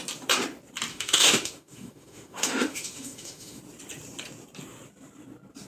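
Cardboard gift box being handled and opened, with scraping and rustling in a few short bursts, the loudest about one and a half seconds in.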